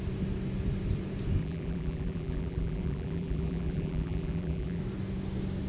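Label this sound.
rumble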